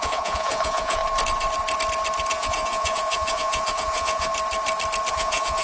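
Electric drain snake running with its cable spinning down a washing-machine drain line: a steady motor hum with a rapid, even ticking of the rotating cable, about eight to ten clicks a second.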